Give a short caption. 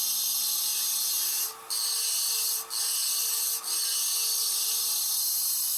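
Flexible-shaft rotary tool running a double-cut burr against the steel of a Stihl MS660 chainsaw muffler, grinding the muffler's opening out to match the enlarged exhaust port. A steady high grinding hiss over the motor's whine, broken by short pauses.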